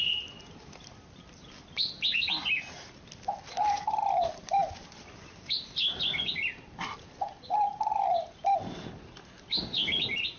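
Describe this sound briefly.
Songbirds chirping and twittering.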